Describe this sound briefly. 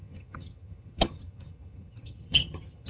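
Tennis ball being struck by rackets and bouncing on a hard court during a rally.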